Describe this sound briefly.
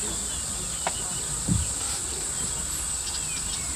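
Steady high-pitched drone of insects in the bush, with scattered short bird chirps and a few faint clicks.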